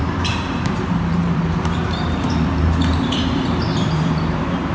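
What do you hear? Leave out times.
Basketball game on a concrete court.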